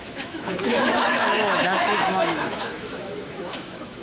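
People talking: one voice close to the microphone from about a second in, over background chatter in a large hall.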